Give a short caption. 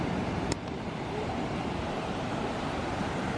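Sea surf breaking and washing up a sandy beach: a steady rushing of waves.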